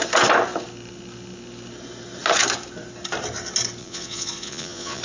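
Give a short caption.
Small metal clinks and clatters of hand tools and wire connectors against a rotary phone dial's brass screw terminals and metal frame.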